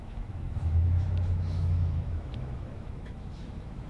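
A low rumble that swells about half a second in and fades by the middle, over a steady low background, with a few faint clicks.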